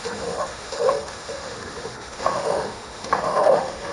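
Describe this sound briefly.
Mixed vegetables sizzling in a cast iron skillet as a metal utensil stirs them, with a series of irregular scraping strokes against the pan.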